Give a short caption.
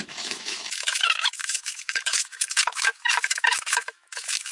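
Thin black plastic postal wrapping being torn and pulled off by hand, a long irregular run of crinkling and ripping.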